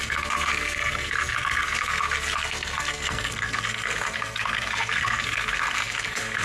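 Curry leaves frying in hot oil in a cast-iron kadai, a steady sizzle full of fine crackles.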